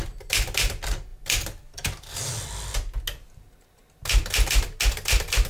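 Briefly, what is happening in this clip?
Smith-Corona Silent-Super manual typewriter being typed on.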